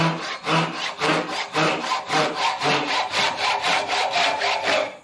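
Japanese pull saw cutting through a wooden axe handle held in a vise, in fast, even rasping strokes about two a second. The strokes stop about five seconds in as the cut finishes, followed by a single sharp knock.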